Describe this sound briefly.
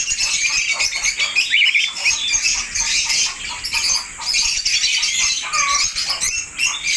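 A flock of small aviary parrots, lovebirds and budgerigars, chirping and chattering continuously in a dense, high-pitched chorus, with a few short, lower squawks scattered through it.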